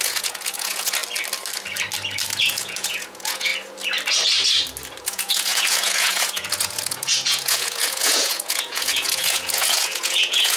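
Clear plastic wrapping on a pack of vinyl decal stickers crinkling and crackling as it is handled and pulled open, loudest about four and a half seconds in.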